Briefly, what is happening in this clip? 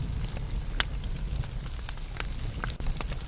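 Crackling wood fire: a steady low rumble of flames with frequent sharp pops and snaps.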